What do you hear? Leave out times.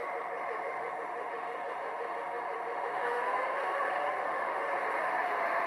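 Soundtraxx Tsunami 2 sound decoder playing EMD diesel engine sound through small cube speakers in an HO scale Athearn MP15AC model locomotive.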